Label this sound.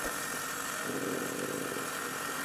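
stone saw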